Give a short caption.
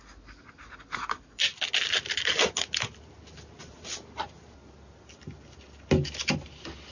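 Small handling noises.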